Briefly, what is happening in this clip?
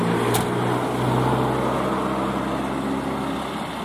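Volvo FL fire engine's diesel engine running as the appliance pulls out on a call.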